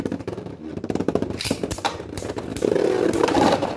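Beyblade spinning tops whirring on a plastic stadium floor and clashing in a rapid run of clicks and clacks. The clashes grow busiest and loudest near the end, as one top is knocked out to the rim of the stadium and the match point is decided.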